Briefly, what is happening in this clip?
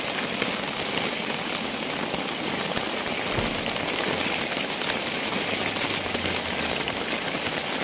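Heavy rain falling steadily, a dense, even hiss of drops that does not let up.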